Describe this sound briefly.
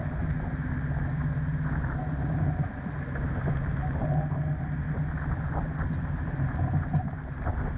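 Storm wind buffeting the microphone in a steady low rumble, over water rushing along a sailboat's hull as it runs through rough water, with constant spattering of rain and spray.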